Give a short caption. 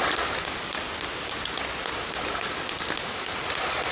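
Water dripping off a wet rock face.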